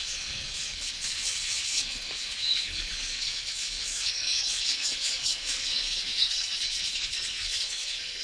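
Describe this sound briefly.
A flock of red-billed queleas chattering.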